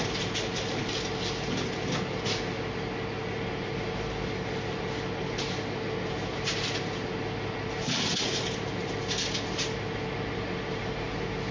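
Engine of a self-loading tilt-bed truck running steadily, with scattered knocks and clanks; the loudest knock comes about seven and a half seconds in.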